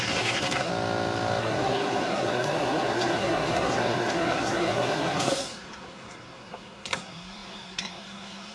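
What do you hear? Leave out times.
Craftsman pneumatic impact wrench running in long bursts, whining and hammering as it drives the strut's lower mounting bolts home.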